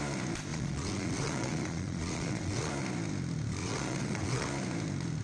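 Honda CG Titan 150's single-cylinder four-stroke engine, bored out to about 238 cc and running on ethanol, being revved in repeated throttle blips, its pitch climbing and falling about once a second.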